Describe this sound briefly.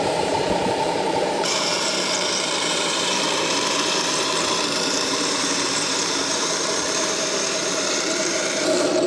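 RC model tank running with a steady, engine-like drone and the hum of its electric drive.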